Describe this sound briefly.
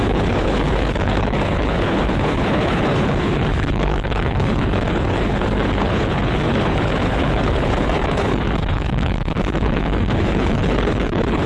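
Loud, steady, distorted rushing noise with no clear pitch, carried on a racing drone's analog FPV video recording.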